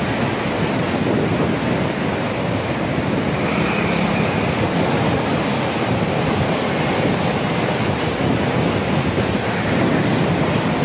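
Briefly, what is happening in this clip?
Swollen river floodwater rushing and churning through the gates of a barrage, a steady noise of fast-moving water mixed with wind buffeting the microphone.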